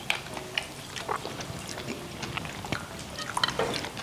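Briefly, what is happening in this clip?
Close-up wet chewing and lip-smacking of grilled whole beef large intestine (tongdaechang), its juicy fat bursting in the mouth: a steady run of short wet clicks and squelches.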